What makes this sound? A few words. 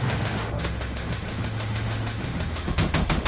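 autocannon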